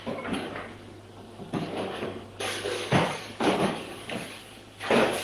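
Refrigerator door opened with a knock about three seconds in, then shut with a louder thump about two seconds later, with faint handling sounds before.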